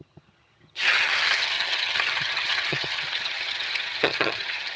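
Chopped onion dropped into hot oil and cumin in a wok, breaking into a loud sizzle about a second in that then runs on steadily. A few light knocks come about four seconds in.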